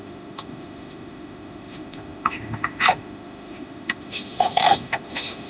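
Light clicks of a plastic cuvette being handled, then near the end a single sharp knock as it is set into the sample holder of a SpectroVis Plus spectrophotometer, with brief rustling around the knock.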